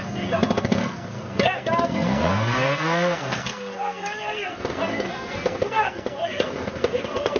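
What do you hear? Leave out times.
Trials motorcycle engine running and being revved as the rider climbs over rocks.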